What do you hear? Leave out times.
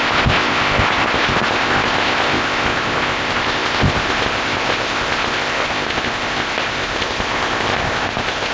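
Hiss and crackle of an old optical film soundtrack, with scattered faint clicks and a low steady hum; no live sound of the work on the runway.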